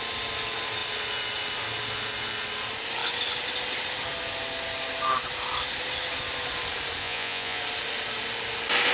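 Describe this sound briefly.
DeWalt angle grinder with an Osborne cut-off wheel cutting through a locomotive steam pipe.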